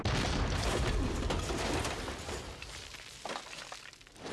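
A sudden loud crash about a quarter of a second in, followed by debris clattering and settling as it fades away over the next few seconds, with a couple of smaller knocks near the end.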